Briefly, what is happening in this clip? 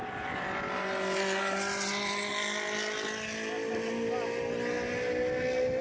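Race car engines passing on a road circuit, in two long waves of accelerating cars whose engine pitch rises slowly.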